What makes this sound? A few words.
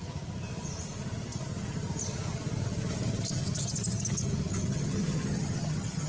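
traffic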